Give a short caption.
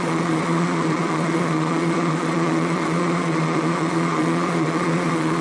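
Steady, unchanging mechanical hum of a running appliance.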